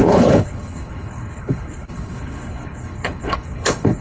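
A wrench breaking the oil-pan drain plug loose: a short burst of scraping noise at the start, then a few scattered sharp clicks.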